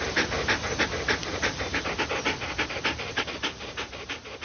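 An Akita dog panting with its tongue out: quick, even breaths, about six a second, growing fainter and fading away near the end.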